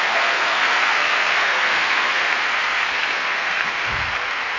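Large concert audience applauding, a dense steady clapping that slowly fades toward the end.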